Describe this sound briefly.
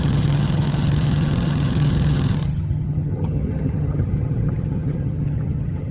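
Engine of a heavy truck loaded with acacia logs, running in a steady low drone as it crawls along a rutted mud track.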